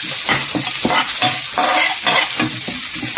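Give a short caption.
Curry leaves, onion and whole spices sizzling as they fry in coconut oil in a steel pan.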